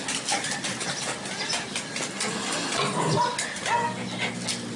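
Pets being handled: quiet scuffling with faint ticks and rustles, and a couple of brief, faint animal whines about three and four seconds in.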